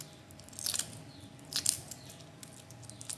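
Hard-boiled egg being peeled by hand: faint, irregular crackles and snaps of the cracked shell breaking off and pulling away from the egg.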